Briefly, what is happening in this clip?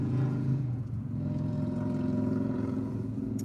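Motor vehicle engine noise from passing traffic.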